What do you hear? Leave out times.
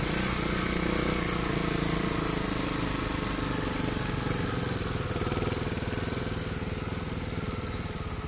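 Trial motorcycle engine running, its pitch rising and falling with the throttle.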